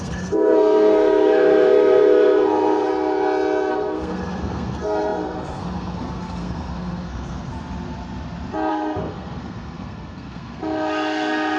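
Norfolk Southern diesel locomotive's air horn sounding a chord of several notes in the long, long, short, long pattern, the standard grade-crossing warning. A steady low rumble of the passing locomotives runs under it.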